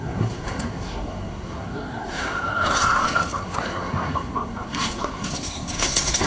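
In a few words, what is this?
rooster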